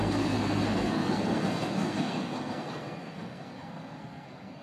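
Freight train's empty flatcars rolling past on the rails, then fading away steadily from about halfway through as the end of the train goes by.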